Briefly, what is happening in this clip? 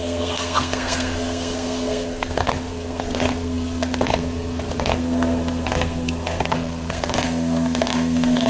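Hands handling a small notebook at a wooden desk.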